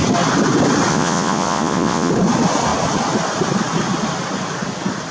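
Wind buffeting the microphone: a steady, gusty rush of noise that fades over the last two seconds.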